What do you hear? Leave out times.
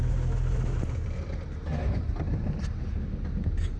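Jeep Wrangler engine running under load at crawling speed.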